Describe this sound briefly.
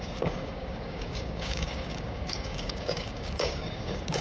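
Plastic packaging being handled: a zip-lock bag and plastic wrapping crinkling and rustling, with scattered sharp clicks and taps.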